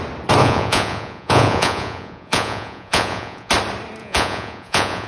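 A .40 S&W semi-automatic pistol fired rapidly in a steady string of about ten shots, roughly one every half second or so, emptying the magazine. Each shot rings on in the echo of the indoor range.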